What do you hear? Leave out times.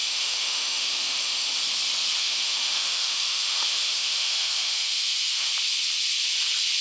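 Loud, steady chorus of summer cicadas, a high shrill buzz with a fast flutter.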